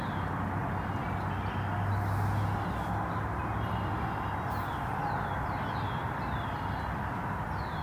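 A bird calling in short runs of quick falling chirps, several times, over a steady low hum of outdoor background noise; a single sharp click near the end.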